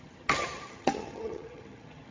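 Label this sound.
footsteps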